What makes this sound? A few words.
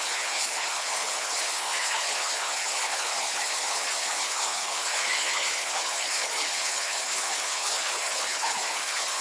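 ambient noise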